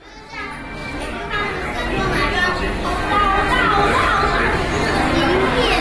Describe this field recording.
In the Restaurant, Sony PCM D50 + Soundman OKM II